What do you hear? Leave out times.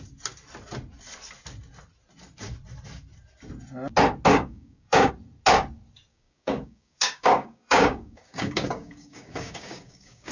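Plastic drain pipe and fittings being pushed and knocked together while being fitted into a drain line: an irregular series of hollow clacks and knocks with rubbing in between.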